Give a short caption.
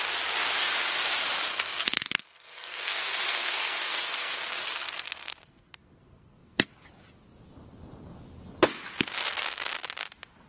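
A 'Snake Charmer' multi-shot consumer fireworks cake firing: a dozen or so sharp bangs, spread out.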